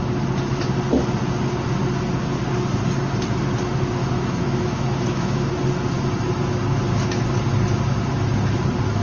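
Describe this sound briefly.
A steady mechanical hum, like a fan or air conditioner running, with faint scattered ticks.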